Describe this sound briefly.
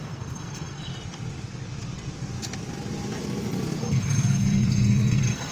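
Metal clinks and sharp clicks from hand work on a car's rear drum-brake assembly.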